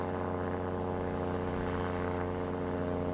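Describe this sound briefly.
Heavy diesel engine of earthmoving equipment running steadily.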